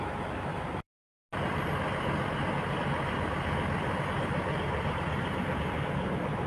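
Steady running noise of heavy fire-service truck engines, with a sudden half-second dropout about half a second in.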